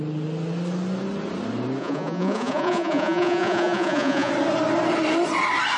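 Car engine revving hard, its pitch climbing steeply over the first couple of seconds and then held high at full throttle. Near the end a high tyre squeal joins in as the car slides sideways.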